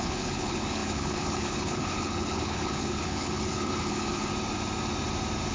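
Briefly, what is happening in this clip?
Isuzu Giga fire truck's diesel engine running steadily at a constant speed, driving the fire pump that feeds the roof water monitor, with a hiss of spray from the water jet.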